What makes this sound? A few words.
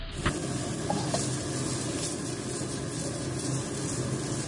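frying egg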